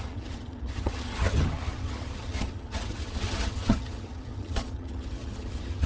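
Bubble wrap rustling and crinkling and cardboard scraping as a wrapped helmet is handled and pulled out of a shipping box. There are a couple of knocks, the loudest about one and a half seconds in.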